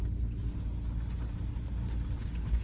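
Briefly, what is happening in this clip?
UAZ off-road vehicle's engine running steadily as it drives slowly in a low gear, heard from inside the cab, with a few faint light rattles.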